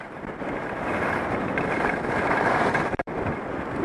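Steady rushing noise of wind over a helmet-mounted camera and skis sliding on groomed snow during a downhill run, building a little over the first couple of seconds, with a brief dropout after about three seconds.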